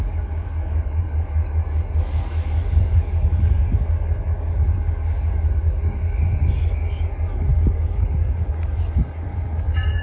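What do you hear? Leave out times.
Pair of EMD SD40N locomotives, each with a 16-cylinder 645 diesel, running under load while shoving a cut of freight cars.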